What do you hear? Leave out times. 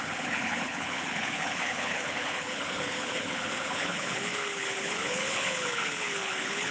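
International 1100C pickup's 304 V8 idling steadily.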